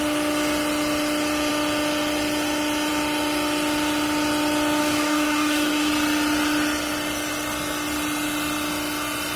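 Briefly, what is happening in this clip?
Vertical hydraulic baler's electric motor and hydraulic pump running with a steady drone.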